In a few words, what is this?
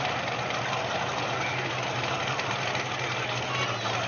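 race car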